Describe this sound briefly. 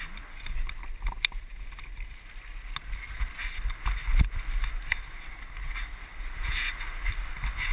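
Mountain-bike ride down a dirt forest singletrack.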